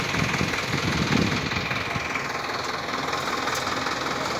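Tractor engine running steadily, with a heavier low rumble in the first two seconds.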